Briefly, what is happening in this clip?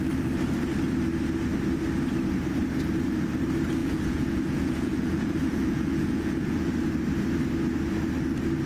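Steady cabin noise inside a Boeing 787-8 airliner taxiing: an even, low rumble and hum from the idling engines and cabin air, unchanging throughout.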